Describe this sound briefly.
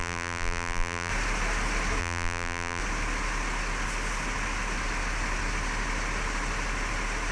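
A city bus engine running steadily, heard from inside the driver's area, with a constant low hum.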